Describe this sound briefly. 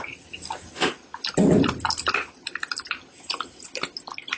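Pit bull licking and chewing at peanut butter in a rolled chew: a run of wet smacks and tongue clicks.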